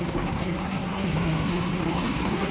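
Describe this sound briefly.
Small motorcycle's engine running at a steady cruise while riding, under heavy wind and road noise.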